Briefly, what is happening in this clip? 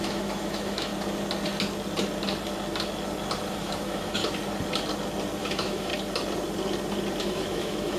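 Small model tram locomotive on a Halling motor bogie running slowly with model wagons, its wheels clicking irregularly over rail joints and pointwork, with a steady low hum underneath.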